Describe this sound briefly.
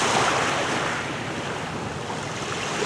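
Waves washing in.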